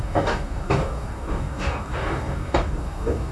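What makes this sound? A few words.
knocks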